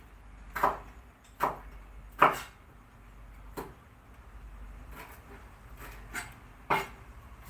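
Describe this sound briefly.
Kitchen knife dicing tomatoes on a cutting board.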